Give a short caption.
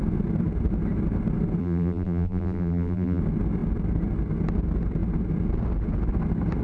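Jet airliner cabin noise while taxiing: a steady low rumble of the engines at taxi power and the rolling aircraft, heard from inside the cabin.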